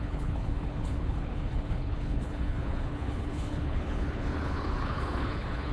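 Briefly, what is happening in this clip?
City street traffic.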